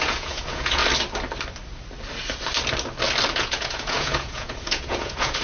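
Clear plastic zip-top bags of soft plastic fishing worms crinkling and rustling in irregular spells as they are handled.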